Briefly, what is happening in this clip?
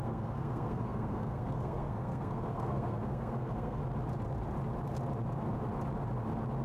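Steady engine hum and tyre noise inside the cabin of a car cruising on a highway.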